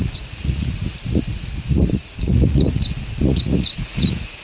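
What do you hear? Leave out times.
Silvereye (tauhou, waxeye) giving short, high chirps: a pair.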